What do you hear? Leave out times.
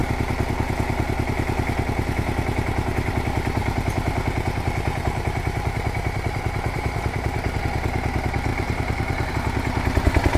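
Two-wheel power tiller's single-cylinder diesel engine running steadily at low speed.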